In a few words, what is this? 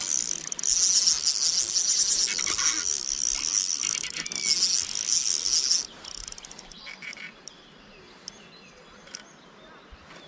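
fishing reel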